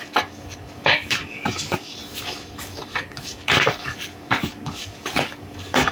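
A deck of reading cards being shuffled and handled: faint, sharp flicks and slaps of the cards at irregular intervals, the louder ones about a second in and about three and a half seconds in.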